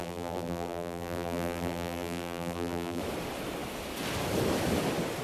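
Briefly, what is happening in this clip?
Ocean surf.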